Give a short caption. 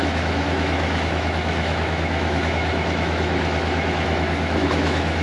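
GMU-15 diesel-electric locomotive heard from inside its cab, its engine pulling steadily under load as the train climbs a grade: a loud, constant low drone with steady rail noise over it.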